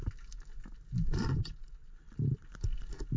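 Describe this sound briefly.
Muffled underwater noise picked up during a dive: a rapid, irregular run of low thumps and knocks from water and movement.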